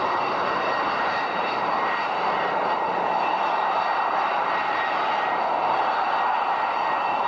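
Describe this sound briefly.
MiG-29 fighter's twin turbofan jet engines running as it taxis: a steady, loud jet roar with high whining tones held through it.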